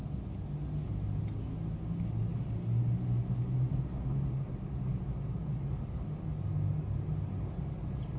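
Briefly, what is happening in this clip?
Steady low rumble of a car driving on the road, mostly engine and tyre noise.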